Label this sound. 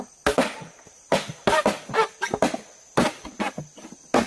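chopping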